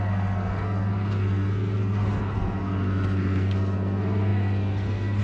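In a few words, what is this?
engine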